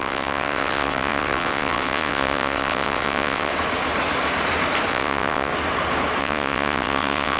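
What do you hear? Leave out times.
Open-class diesel garden pulling tractor's engine running hard under load with a loud, deep rumble.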